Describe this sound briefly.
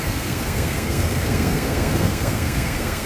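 Thunder rumbling and rolling in long swells over steady rain.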